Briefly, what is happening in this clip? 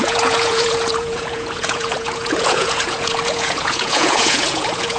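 Water splashing and churning as a dense crowd of fish thrashes at the surface of a net pen, over a steady motor hum.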